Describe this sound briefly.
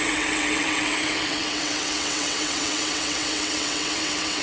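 Hot air rework station blowing steadily: a constant low hum under a rush of air.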